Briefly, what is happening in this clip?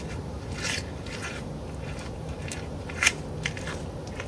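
Mule deer chewing at close range: irregular crunching strokes.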